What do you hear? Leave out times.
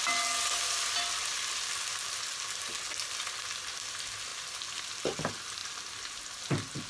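Sliced onions, peppers and carrots sizzling in hot oil in a metal pot.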